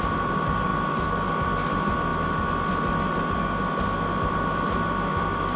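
Steady drone of running machinery, with a constant high whine over it.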